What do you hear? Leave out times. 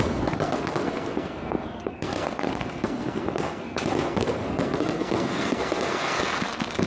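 A dense, unbroken barrage of fireworks and firecrackers: rapid cracks and bangs going off continuously.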